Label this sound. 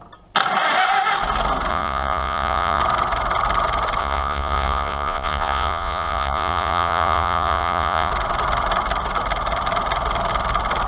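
tractor engine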